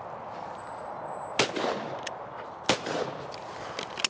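Two shots from a Yildiz Pro over-and-under shotgun, fired about a second and a half apart at a pair of clays with Fiocchi 28 g fibre-wad cartridges. Each report is sharp and rings on briefly. A few light clicks follow near the end.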